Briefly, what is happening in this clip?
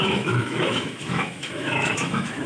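A group of piglets grunting and squealing in short, overlapping calls.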